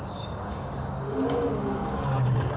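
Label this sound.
big cat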